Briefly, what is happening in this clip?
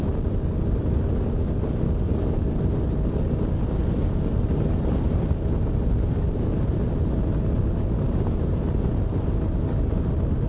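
Motorcycle engine holding a steady drone at highway cruising speed, mixed with wind rushing over the helmet-mounted microphone.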